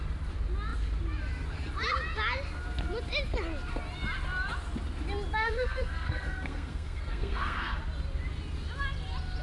cologne, oberlaender wall, kita
soundmap nrw/ sound in public spaces - in & outdoor nearfield recordings